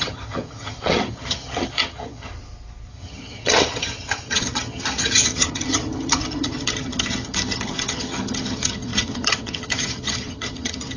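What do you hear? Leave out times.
Scattered metallic clicks, clinks and knocks as the compound rest is set back onto a Sheldon lathe's cross slide and fastened down with a hand tool.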